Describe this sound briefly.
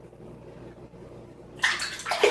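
Water running into a bathroom sink in two spells.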